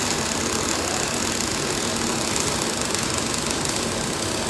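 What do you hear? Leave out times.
Robotic MIG welding arc crackling and hissing steadily.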